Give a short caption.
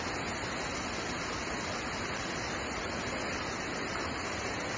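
Water rushing through a concrete dam spillway bay beneath stop logs being pulled.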